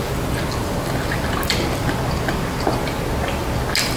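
A person chewing barbecued pork rib meat off the bone, close to the microphone, with a few short wet mouth clicks about one and a half, two and a half and three and a half seconds in, the last the loudest.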